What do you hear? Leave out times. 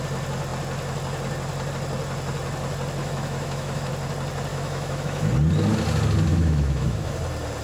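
A Ford engine idling just after starting.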